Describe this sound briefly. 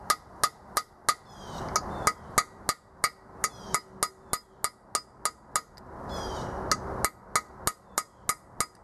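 Hammer striking a bolt used as a driver to tap a small expansion plug into a small block Chevy 350's engine block.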